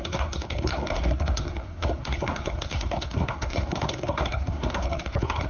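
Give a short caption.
Fast, continuous typing on a custom 60% mechanical keyboard with silent Zealio Zilent V1 67g switches, PBT keycaps, and a steel plate on rubber gasket strips in a maple case. The keyboard is propped up on a laptop, so the keystrokes resonate quite a bit.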